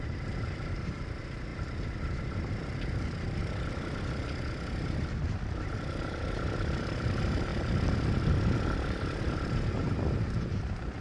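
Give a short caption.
Nitro Sky 125cc pit bike's single-cylinder engine running steadily under way, heard from the rider's helmet camera, with a heavy rumble of wind on the microphone.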